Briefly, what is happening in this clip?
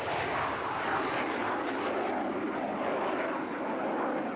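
Kawasaki T-4 jet trainer's twin turbofan engines: loud, steady jet noise as the aircraft pulls up and climbs vertically, the sound deepening as it climbs away.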